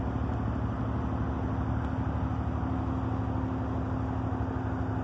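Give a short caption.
Ship's engine droning steadily as the vessel passes close by.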